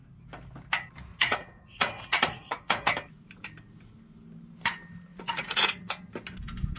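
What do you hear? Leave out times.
Steel clinks and knocks of an engine hoist's hydraulic ram being fitted back into the hoist frame, metal parts striking and scraping irregularly, over a low steady hum.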